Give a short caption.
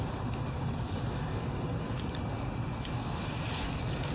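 Footsteps swishing through tall grass, over a steady high-pitched insect drone and a constant low rumble on the microphone.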